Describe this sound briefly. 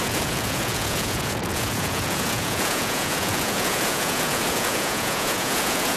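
Strong wind rushing over a phone microphone on a moving motorbike.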